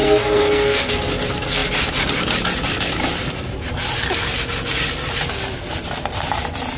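A scrubber rubbing and scraping around the inside of a plastic water gallon as the jug is turned and shaken, with scattered light knocks.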